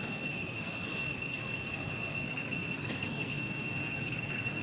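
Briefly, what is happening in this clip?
Steady, unbroken high-pitched insect drone over a low outdoor rumble.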